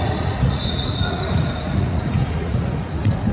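Basketball game sounds on a gym court: a high, steady squeal lasting about two seconds near the start, over the thud of a ball being dribbled, with a sharper bounce near the end.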